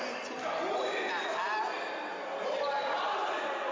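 Basketball bouncing on a gym floor among players' shouts and chatter, echoing in a large hall.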